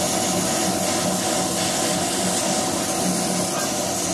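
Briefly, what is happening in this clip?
Laser cutter running as it cuts a lace pattern in paper: a steady rushing of air, with an even hum underneath.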